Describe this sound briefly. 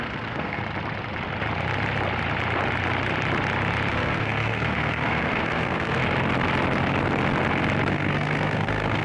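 Triumph Bonneville's parallel-twin engine pulling along the road, heard from a bike-mounted camera under heavy wind noise.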